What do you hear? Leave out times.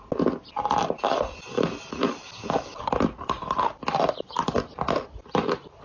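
Close-up chewing of a soft chalk paste.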